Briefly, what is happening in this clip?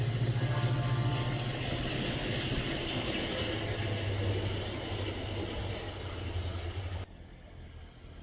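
Diesel freight train passing with rumbling wheel and rail noise.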